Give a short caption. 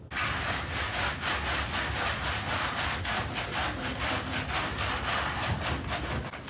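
Bristled silicone bath gloves scrubbing shampoo lather into a wet dog's coat in quick, even rubbing strokes.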